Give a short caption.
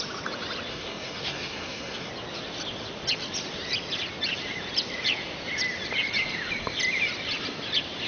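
Many birds chirping and calling, short high calls overlapping one after another throughout, over a faint background hiss.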